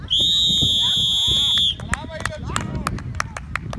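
A referee's whistle blown in one long, steady, shrill blast of about a second and a half, blowing the play dead after a tackle. Shouting voices and a run of sharp clicks follow.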